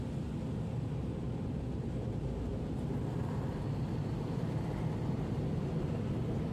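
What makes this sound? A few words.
car wash dryer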